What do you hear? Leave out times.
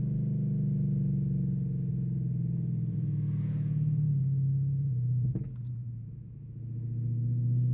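BMW E39 540i's 4.4-litre V8 running with its exhaust removed behind the primary catalytic converters, so it sounds nearly unsilenced. It pulls up in pitch several times under acceleration with short breaks between, falls away slowly as it comes off the throttle.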